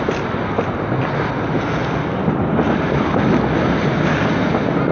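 Ground fountain firework hissing steadily as it sprays sparks, with a few scattered sharp crackles, over wind buffeting the microphone.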